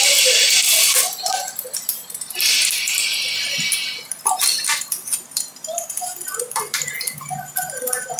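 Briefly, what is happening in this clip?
Cockatiel bathing on a wet bench top, fluttering and shaking its wet feathers in two bursts of faint, hissing rustle.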